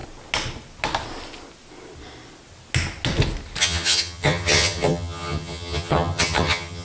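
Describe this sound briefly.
Hand ratchet wrench clicking as bolts on a small engine are run down, in three spells of quick clicks with short pauses between them, along with knocks of metal tools and parts.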